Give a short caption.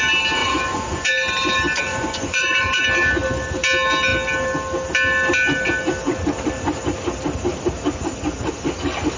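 Mason Bogie 0-6-4T steam tank locomotive heard from its cab.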